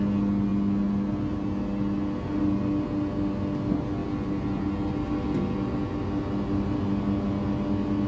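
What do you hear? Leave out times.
A disc screen for wet raw material running, its rotating disc shafts and drive giving a steady machine hum with a couple of held tones, while a moving-floor feeder pushes wet sawdust onto the discs.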